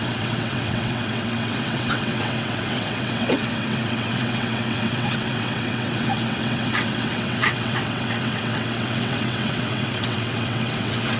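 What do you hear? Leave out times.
English cocker spaniel giving short, soft whimpers now and then while sniffing at a cat, with small scattered clicks and rustles, over a steady high-pitched hiss.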